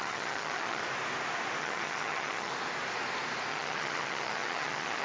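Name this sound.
rain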